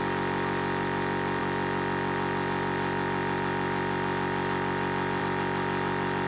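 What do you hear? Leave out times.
Electric PCP high-pressure air compressor running steadily as it pumps an air bottle up through about 16 to 21 MPa: an even, unchanging mechanical hum.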